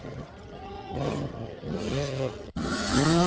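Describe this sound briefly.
Enduro dirt bike engine revving up and down over and over as the rider works the throttle.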